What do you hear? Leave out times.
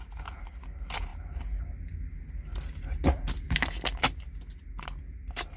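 Sheet of paper being torn by hand into strips and scraps: a string of short, irregular rips and crinkles.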